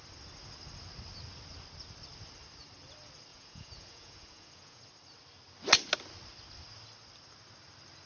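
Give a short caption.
Golf club striking the ball off the turf.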